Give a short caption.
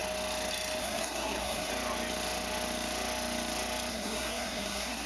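Electric scroll saw running steadily, its reciprocating blade cutting a small piece of thin wood.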